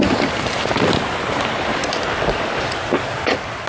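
Footsteps on dry grass and ground: a handful of short, irregular scuffs over a steady background hiss.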